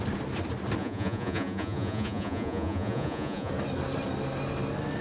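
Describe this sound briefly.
Rally car engine heard from inside the cabin, revving hard and rising and falling in pitch again and again through gear changes and corners.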